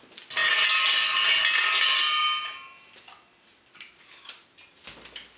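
Plastic draw capsules rattling and clattering inside a metal trophy cup as they are mixed by hand, the cup ringing, for about two seconds. A few small clicks follow as a capsule is handled and opened.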